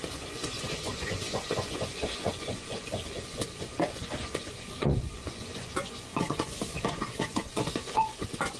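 Steady sizzle of oil heating in a pan on the stove, with sharp clicks and knocks of knife and hand work starting about halfway through, the loudest one just past the middle.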